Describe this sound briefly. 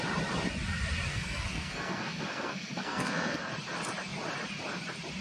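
Boeing 777-223ER's twin Rolls-Royce Trent 892 turbofans at takeoff thrust during the takeoff roll: a loud, steady jet rush that slowly fades as the aircraft moves away.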